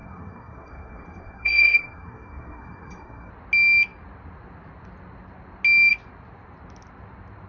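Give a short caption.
TOPTES CT-580 handheld carbon monoxide meter sounding its alarm in short, high beeps.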